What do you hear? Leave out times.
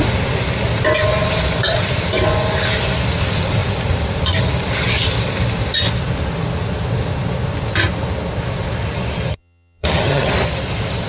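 Chicken wings sizzling in a hot wok, starting with a loud hiss as wine hits the pan and settling into a steady frying sizzle. A metal spatula clinks and scrapes against the wok half a dozen times as the pieces are stirred.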